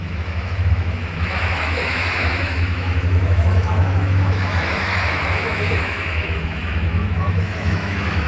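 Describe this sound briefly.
A steady low motor drone runs throughout.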